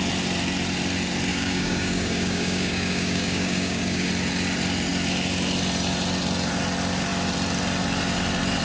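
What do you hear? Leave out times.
Small gasoline engine of a gold suction dredge running steadily at constant speed and driving its water pump, with water rushing through the sluice.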